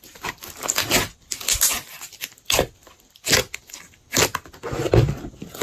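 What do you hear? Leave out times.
Hands squishing, folding and stretching glossy slime with foam bead add-ins, giving irregular sticky crackles and sharp pops.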